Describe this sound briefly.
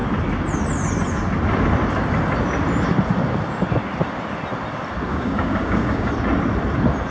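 Diesel lorry engine running steadily at low revs, with birds chirping and whistling over it.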